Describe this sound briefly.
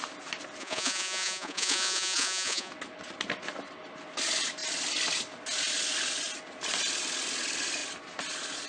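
120- and 180-grit abrasive paper hand-sanding a pine table leg spinning on a wood lathe: a hissing rasp that swells and drops off again and again as the paper is pressed on and lifted, over the lathe's faint steady hum.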